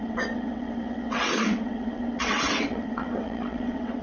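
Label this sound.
breathing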